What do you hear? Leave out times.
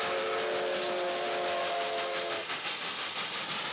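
Steam locomotive's multi-chime whistle sounding two long blasts, one short and one long: the grade-crossing signal. It sounds over the exhaust of two steam locomotives working hard up a steep grade. After the whistle stops, a steady rush of steam and running gear continues, with a regular beat as the train rolls past.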